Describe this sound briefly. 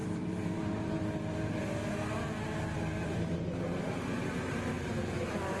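Autocross race car engines running hard and continuously, their pitch sliding down and rising again as the throttle is worked.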